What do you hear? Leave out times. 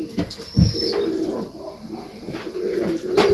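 Domestic pigeons cooing in a loft.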